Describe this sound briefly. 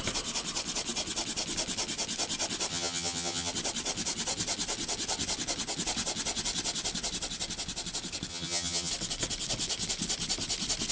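Pen-style stick eraser rubbed rapidly back and forth on paper, erasing pencil lines.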